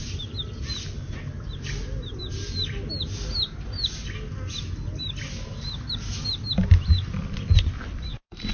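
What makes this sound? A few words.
chicken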